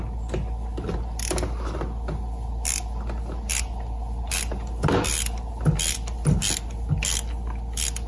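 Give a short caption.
Hand ratchet clicking in short, irregular strokes, with metal taps from a 13 mm socket on a long extension being worked onto a tight intake horn bolt.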